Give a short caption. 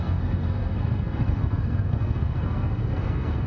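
Motorcycles riding slowly in a column, heard from the rider's own Aprilia Caponord 1200 Rally with its 1200 cc V-twin: a steady low engine rumble.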